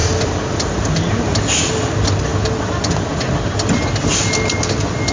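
Tractor-truck's diesel engine running at low speed, heard from inside the cab, with scattered light clicks and a single knock about three and a half seconds in.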